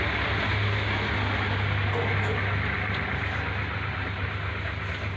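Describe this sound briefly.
An engine running steadily with a low hum, slowly growing fainter.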